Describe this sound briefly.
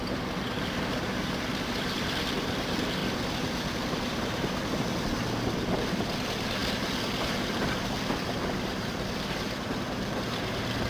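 Passenger train running at speed, heard at an open coach window: a loud steady rush of wind and wheels on rail, with the low drone of the Class 42 'Warship' diesel-hydraulic locomotive's engines ahead.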